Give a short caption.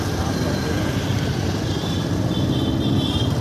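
Steady running of a motor scooter or motorcycle engine on the move, mixed with road and wind noise.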